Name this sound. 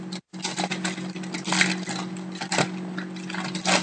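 card pack wrapper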